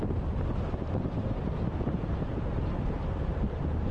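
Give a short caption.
Steady low rumble of wind and road noise from a car on the move, with wind buffeting the microphone.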